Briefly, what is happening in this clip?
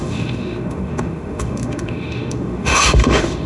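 A metal spoon clattering and scraping against a pot as thick, creamy macaroni and cheese is scooped out and dropped into a cast-iron skillet.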